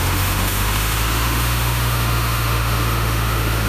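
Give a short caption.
Diesel tractor engines running under load as an Al-Ghazi tractor tows a stuck Belarus tractor out on a chain.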